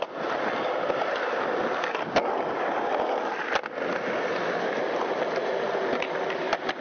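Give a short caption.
Skateboard wheels rolling steadily on smooth concrete.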